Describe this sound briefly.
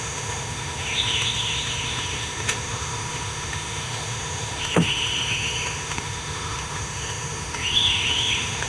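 Yellow-vented bulbuls calling at the nest.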